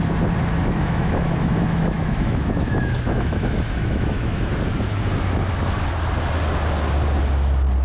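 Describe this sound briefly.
A motorboat's engine running underway, with wind buffeting the microphone.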